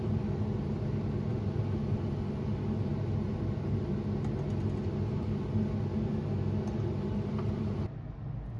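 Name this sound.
appliance motor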